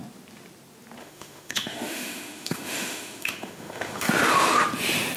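Close mouth sounds of a man tasting neat rum: faint smacks and clicks of the lips and tongue, with breathy noise as he works the spirit around his mouth and breathes out, starting about one and a half seconds in.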